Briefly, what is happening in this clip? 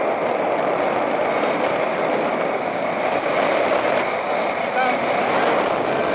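Wind rushing over the microphone of a paraglider in flight, swelling and easing.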